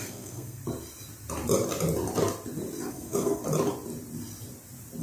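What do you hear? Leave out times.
Hand wire whisk stirring flour into a runny cocoa cake batter in a glass bowl.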